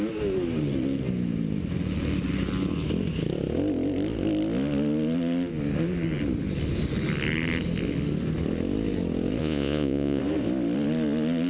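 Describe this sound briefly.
Motocross dirt bike engine revving hard close up, its pitch climbing and falling over and over as the rider accelerates and backs off around the track.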